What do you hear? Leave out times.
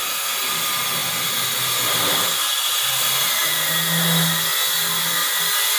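A small motor or blower running steadily with a hiss, a low hum wavering underneath.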